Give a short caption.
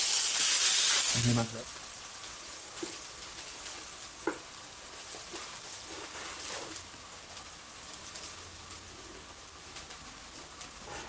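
Food sizzling in hot fat.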